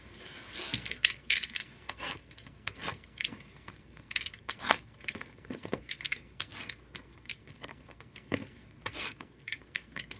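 Sealed cardboard trading-card boxes being picked up and handled: irregular clicks, taps and crinkles of cardboard and wrapping.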